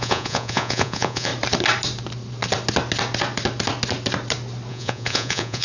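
A tarot deck being shuffled by hand: a quick, irregular run of light card clicks that pauses about four and a half seconds in, then a few more near the end.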